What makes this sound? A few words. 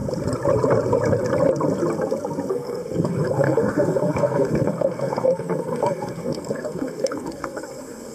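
scuba bubbles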